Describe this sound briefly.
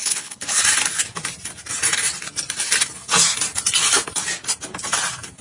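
Clear plastic fridge-organizer bins and an egg tray being handled and set on a countertop as produce is laid in: many sharp plastic clicks, taps and clatters.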